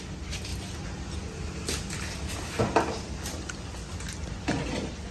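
Fresh lotus seeds being picked from the pods and chewed, giving a few soft crackles and crunches over a quiet room background.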